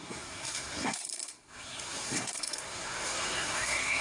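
Socket ratchet working a tight hinge bolt, giving two short bursts of light metallic clicking, about a second in and again a second and a half later.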